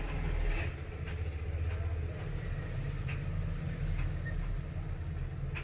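Low steady background rumble with a few faint, sharp clicks scattered through it.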